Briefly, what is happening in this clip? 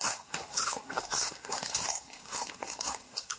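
Crunching and chewing of crispy fried crab, the shells cracking between the teeth in rapid, irregular bites.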